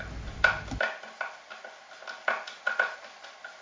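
Hand screwdriver driving a brass screw through a wooden door into a pre-drilled wooden door pull, with irregular clicks as the tool turns.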